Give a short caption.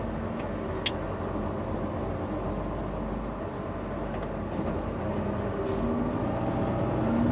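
A semi truck's diesel engine runs inside the cab as the truck pulls slowly up an incline.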